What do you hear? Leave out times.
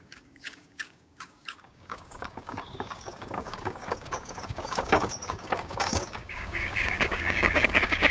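A run of animal sounds. First comes a long stretch of rapid crackling noise.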